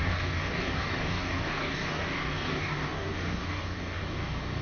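Automated people-mover train running through its tunnel, heard from inside the car: a steady low rumble with a hiss above it. The hiss fades over the last second or two as the train slows toward the station.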